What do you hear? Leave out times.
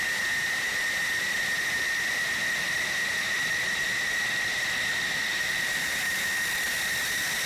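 F-16 fighter jet's engine running on the ramp: a steady turbine whine over a hiss.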